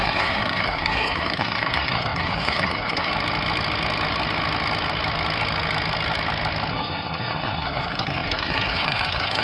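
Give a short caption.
Vintage tractor engines running with a steady low throb.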